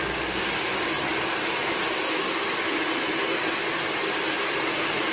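A steady rushing noise, with one short, louder high hiss near the end.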